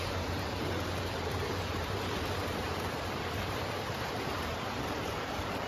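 O gauge model trains running on a large layout, giving a steady rolling rumble and hiss with a low hum underneath.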